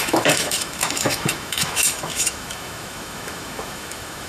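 Tinplate parts of a Schuco Examico 4001 toy car clicking and scraping together by hand as the firewall is fitted onto the chassis: a quick run of light metallic clicks over the first couple of seconds, the sharpest about two seconds in.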